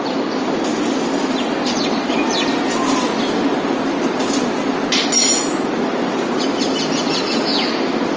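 A steady low background hum with a few faint bird calls, and one short, loud bird squawk about five seconds in.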